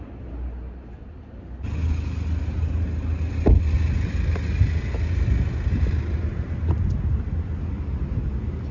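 Steady low rumble of street traffic, growing louder about two seconds in, with one sharp thump partway through.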